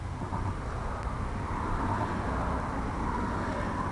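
Steady low outdoor rumble, with a single sharp click a little over a second in.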